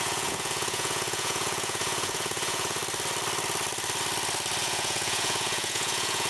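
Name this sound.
small engine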